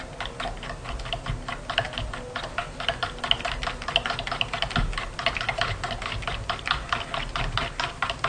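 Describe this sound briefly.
Hand whisk beating egg yolks into batter in a stainless steel bowl: a few knocks.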